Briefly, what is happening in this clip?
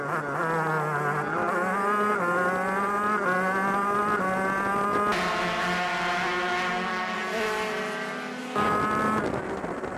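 Two-stroke shifter kart engine racing, its pitch climbing and dropping over and over as it revs up through the gears and backs off for corners.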